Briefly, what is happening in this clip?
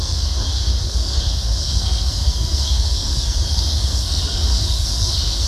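Steady outdoor ambience: a continuous high-pitched insect chorus over wind rumbling on the microphone.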